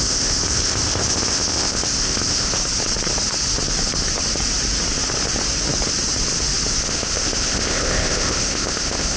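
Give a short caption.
Footsteps on a wet path with irregular patter, over a steady high-pitched chorus of summer insects.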